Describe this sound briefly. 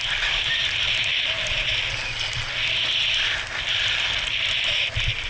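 Skis hissing and scraping over packed snow, swelling with each turn, with wind rumbling on the microphone.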